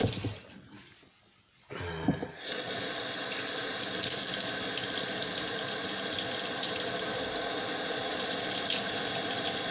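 Bathroom sink tap running steadily, water splashing as hair is wetted under it; it starts about two and a half seconds in, after a brief bump and a moment of near silence.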